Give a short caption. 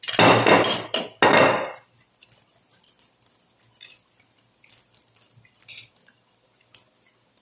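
Kitchen handling sounds.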